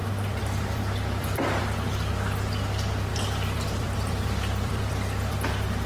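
Reef aquarium's running water: faint trickling and dripping over a steady low pump hum. There is a sharp click about a second in and a softer one near the end.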